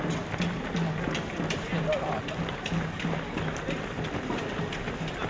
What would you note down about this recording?
runners on kottbuser damm, berlin